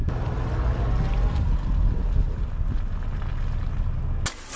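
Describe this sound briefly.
Car driving slowly over a snow-covered parking lot, a steady low rumble of engine and tyres.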